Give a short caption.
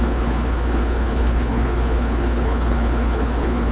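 Steady low electrical hum and fan-like whir, the background noise of the recording setup, most likely the desktop computer's fans.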